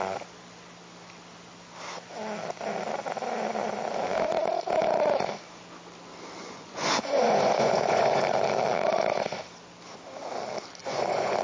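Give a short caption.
A sleeping woman snoring.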